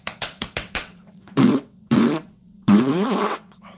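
Blown fart-like raspberry noises: a rapid spluttering run in the first second, then two short blasts and a longer wavering one, followed by a laugh.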